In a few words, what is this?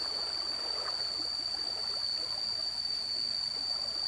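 water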